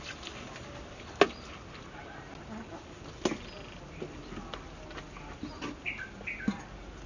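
Water poured into a hot steel wok hisses briefly at the start, followed by two sharp knocks about two seconds apart, the first the loudest. Near the end a lighter clatter as a metal lid is set on the wok.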